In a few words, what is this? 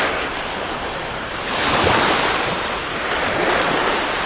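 waves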